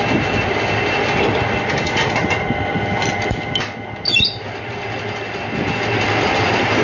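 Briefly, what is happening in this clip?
Metal lathe running with its spindle turning, as a single-point tool cuts a screw thread on a metal rod: a steady mechanical clatter.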